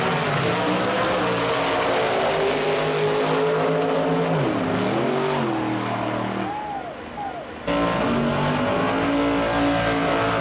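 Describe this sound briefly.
Drag-racing cars' engines revving loudly at the starting line and accelerating away, the pitch climbing as they pull through the gears.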